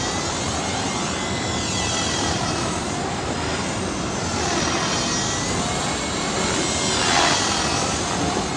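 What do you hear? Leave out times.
Skyartec Mosquito electric micro RC helicopter flying: a steady rushing whir of the rotor with a thin, steady high whine from the motor, the sound sweeping hollowly up and down again and again as the helicopter moves about.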